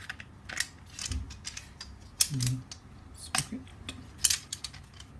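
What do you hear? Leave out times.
Irregular clicks, taps and rustles of hard plastic and cardboard being handled: a new STIHL power head turned over in the hands above its cardboard shipping box. The sounds come in scattered clusters with quieter gaps between.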